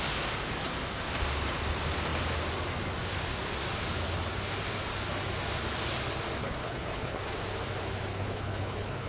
collab-20220426 PlacaLlucmajor Transit Noisy
Urban Ambience Recording in collab with La Guineueta High School, Barcelona, April-May 2022. Using a Zoom H-1 Recorder.
Noisy, Transit, Wind